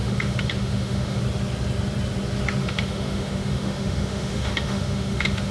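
Light, sharp clicks, scattered in pairs and small clusters, over a steady low hum.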